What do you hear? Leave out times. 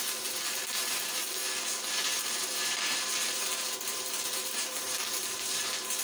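Stick (MMA) welding arc from a DEKO 200 inverter welder: an electrode burning in a steady, crackling hiss.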